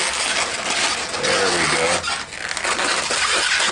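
Latex twisting balloons rubbing and squeaking against each other and the fingers as a pinch twist is twisted and worked into place, with a short wavering rubber squeak about halfway through.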